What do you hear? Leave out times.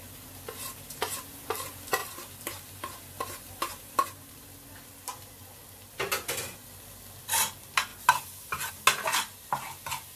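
A long-handled metal spoon stirring and scraping around an aluminium cooking pot, where ground spices and a bay leaf fry in oil and meat juices with a light sizzle.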